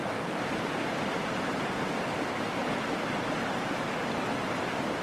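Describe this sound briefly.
Mountain stream rushing and splashing over rocks in small cascades, a steady full rush of water.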